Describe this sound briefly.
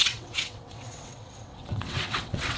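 Ground pork and beef patty mixture being squished and kneaded by a gloved hand in a glass bowl.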